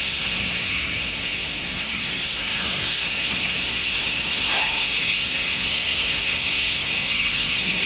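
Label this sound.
ambience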